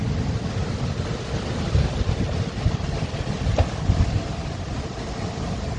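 Severe derecho thunderstorm wind blowing hard: a steady rushing hiss with irregular low rumbling buffets of wind on the phone's microphone, swelling in gusts. A brief sharp tick comes about three and a half seconds in.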